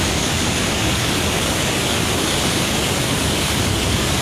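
Tarbela Dam's spillway releasing water: a steady, loud rush of white water pouring down the concrete chute and throwing up spray.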